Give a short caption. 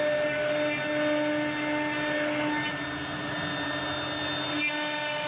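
Three-spindle CNC wood router running, one spindle's bit cutting into a wood panel.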